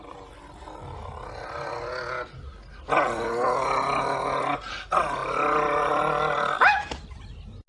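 A boy growling through something clenched in his teeth, trying to frighten someone: a fainter growl swelling over the first two and a half seconds, then two long loud growls with a short breath between them, the last ending in a rising yelp.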